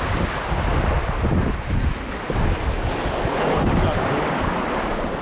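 Surf washing and splashing over the granite boulders of a rock jetty, with wind buffeting the microphone.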